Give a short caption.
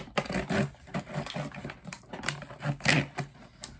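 A pen jabbing and scraping at a cardboard package to cut it open.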